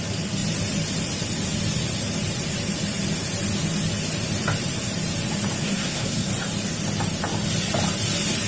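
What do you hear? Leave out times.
Minced pork sizzling steadily as it fries in a nonstick wok, with a wooden spatula scraping and giving a few sharp knocks against the pan as it is stirred.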